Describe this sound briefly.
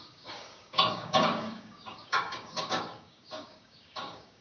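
Metal clicks, knocks and scraping of a wrench and pliers on the gas pipe fitting and injector nozzle of a gas stove's oven burner as the nozzle is changed.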